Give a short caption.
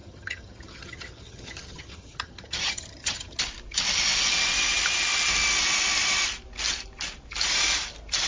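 Lego Technic buggy's fast L-type drive motor and plastic gear train whirring in bursts as it is switched on and off, the wheels spinning free with the model held in the air. About a dozen runs.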